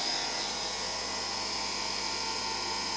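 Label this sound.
mill spindle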